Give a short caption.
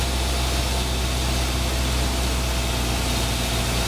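Light single-engine Cessna's piston engine and propeller droning steadily, heard inside the cabin with a hiss of airflow over it, the plane slowed for landing on final approach.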